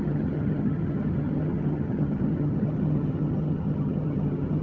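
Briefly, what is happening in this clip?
Steady cabin drone of a Boeing 737-800 in flight, a low, even rush of engine and airflow noise, with a few faint ticks now and then.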